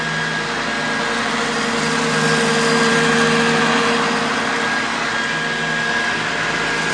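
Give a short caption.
1980 Hoover Junior U2128 upright vacuum cleaner running on carpet: a steady motor hum with a high whine and rushing air. The level swells and dips gently as it is pushed back and forth.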